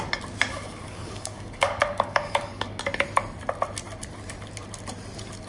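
Wooden spatula beating egg into choux paste in a stainless steel saucepan: the spatula knocks and scrapes against the pan in sharp clicks, coming in a quick run about one and a half seconds in.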